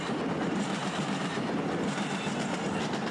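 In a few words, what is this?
train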